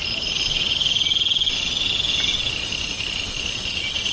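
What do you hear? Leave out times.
Insects chirping: a steady, rapid, pulsed chirping.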